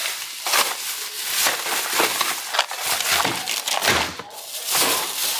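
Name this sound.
plastic bag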